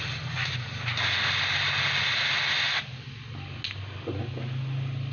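Hiss of air blowing out of an open refrigerator vacuum pipe, pushed out by the fridge's own compressor as it pumps the air out of the system, over the compressor's steady low hum. The hiss cuts off about three seconds in. A few sharp clicks follow, one near four seconds in.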